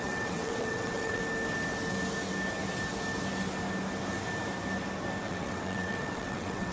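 Steady mechanical drone with a constant high whine and low hum from a subway train standing at the platform, its onboard equipment running.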